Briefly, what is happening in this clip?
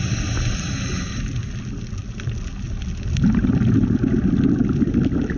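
Scuba diver breathing through a regulator, heard underwater.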